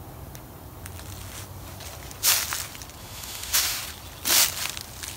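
Footsteps crunching on dry leaf litter in the woods, three steps about a second apart from about halfway through, over a low steady rumble of wind and handling on the phone's microphone.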